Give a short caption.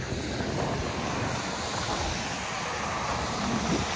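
A van driving past on a wintry street, a steady rush of engine and tyre noise, with wind on the microphone.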